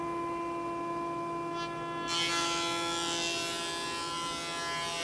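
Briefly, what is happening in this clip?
Minimax FS41 Elite S combination jointer/planer running as a thickness planer with a steady whine.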